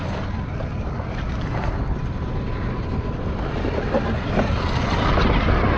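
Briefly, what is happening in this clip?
Small 1/18-scale RC rock crawler's electric motor and drivetrain running as it drives over stones and gravel, with many small crunches and clicks from the tyres.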